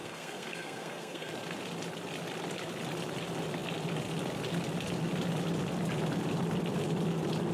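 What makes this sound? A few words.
train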